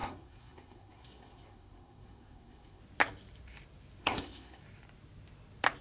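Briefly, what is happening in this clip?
A foam squishy toy shaped like a seaweed-wrapped senbei rice cracker being squeezed and bent in the hands, with a faint rustle of foam and fingers. The rustle is broken by four short, sharp clicks.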